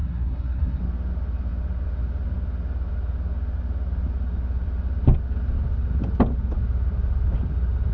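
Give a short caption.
Engine idling steadily, heard from inside the parked vehicle's cab. Several sharp clunks come over the hum.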